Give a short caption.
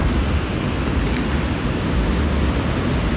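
Fast-flowing mountain river, a steady loud rush of water with a deep rumble underneath.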